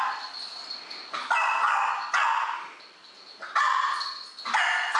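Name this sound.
dog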